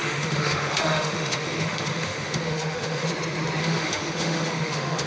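A steady low machine hum, with a few light clicks and taps from hands working at the seat's mounting rail.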